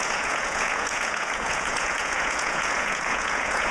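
An audience applauding: many hands clapping steadily.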